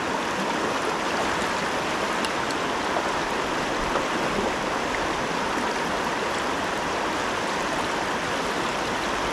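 River water rushing steadily: the Salmon River's current flowing as a continuous, even wash.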